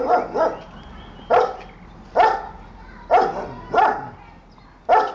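Dog barking: a quick run of short barks at the start, then single barks about once a second.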